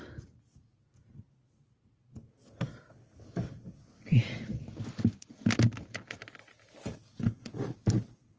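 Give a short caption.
Irregular clicks, taps and knocks of hands working small plastic and metal parts at the clutch pedal under the dashboard while fastening a cable tie.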